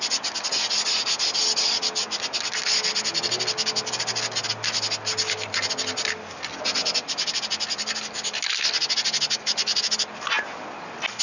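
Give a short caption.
Aerosol spray-paint can hissing in repeated passes that stop and start, laying light, even coats of engine paint onto a masked engine block, with a few sharp clicks from the can.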